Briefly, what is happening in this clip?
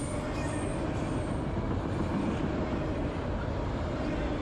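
Autorack freight cars rolling past close by: a steady, loud rumble and clatter of steel wheels on the rails, with faint wavering high-pitched tones coming and going.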